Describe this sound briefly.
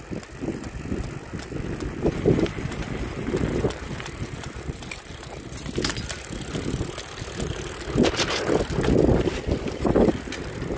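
Bicycles rolling along a paved road, with wind buffeting the microphone in an uneven low rumble.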